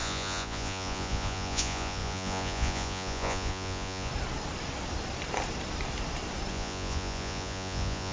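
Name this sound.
horse hooves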